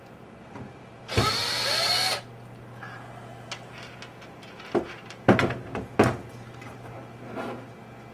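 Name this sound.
cordless drill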